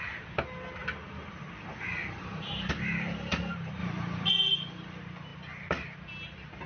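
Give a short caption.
Heavy butcher's cleaver chopping pork on a thick round wooden chopping block.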